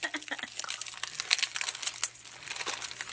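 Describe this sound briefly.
Tight plastic shrink wrap and seal strips being picked at with fingernails and peeled off a plastic toy capsule ball: irregular crinkling and tearing in short bursts.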